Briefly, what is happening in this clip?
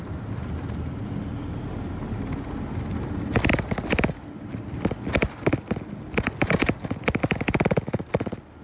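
City bus running, heard from inside the cabin: a steady low engine and road rumble with an occasional knock.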